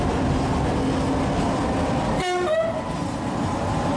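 SNCF E.436 electric locomotive and its loaded hopper wagons rolling slowly past, with a steady rumble of wheels on rail. About two and a half seconds in, the locomotive gives a brief horn toot, a friendly greeting from the driver.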